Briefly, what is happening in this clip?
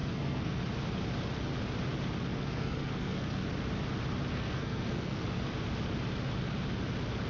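Stearman biplane's radial engine and propeller running steadily in flight, with a loud, even rush of wind over the wing-mounted microphone.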